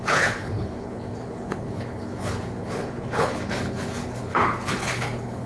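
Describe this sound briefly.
Steady low electrical hum, with a few brief soft scuffing noises over it.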